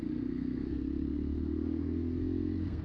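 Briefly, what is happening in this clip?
Motorcycle engine with a carbon-fibre slip-on muffler, heard from the rider's position while riding in traffic.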